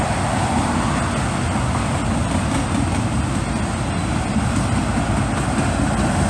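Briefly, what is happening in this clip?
Long auto rack freight train rolling past.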